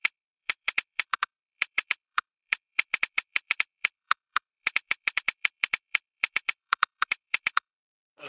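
Key-tap clicks of a smartphone's on-screen keyboard as a message is typed: a quick, uneven run of short sharp clicks, several a second, with dead silence between them, stopping near the end.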